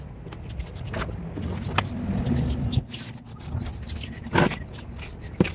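Gloved hands working potting soil in a plant pot, with soft rustling and scraping and a few sharp taps and clicks, the loudest about four and a half seconds in.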